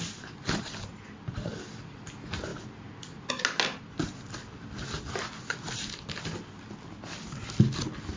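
Scissors cutting through the packing tape on a cardboard shipping box, then the box being handled and its cardboard flaps pulled open, with irregular scraping, crinkling and tearing sounds.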